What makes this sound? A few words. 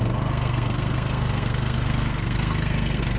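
lawn tractor engine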